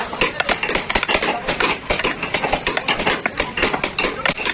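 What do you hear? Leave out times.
A wooden mallet taps a small carving chisel into a wooden vase in a quick, continuous run of sharp knocks, cutting a decorative pattern into the wood.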